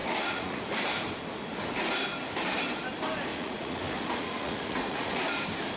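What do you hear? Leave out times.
Passenger coaches of an express train rolling past on the track, the wheels clicking over the rail joints in a steady repeating clickety-clack under a continuous rumble.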